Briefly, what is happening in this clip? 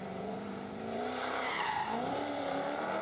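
Holden VT SS Commodore's V8 engine revving up and falling back again and again as the car is driven hard through a motorkhana course, with some tyre squeal.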